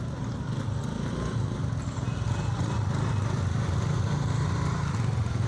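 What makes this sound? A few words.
motor scooter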